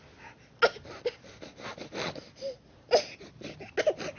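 Baby's excited, breathy vocalising: a string of short huffs and brief squeals.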